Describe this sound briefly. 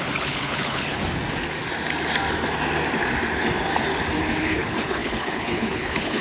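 Wind buffeting the microphone and choppy water lapping against a fishing kayak's hull, with a faint steady low hum underneath and a few small clicks of handled fishing tackle.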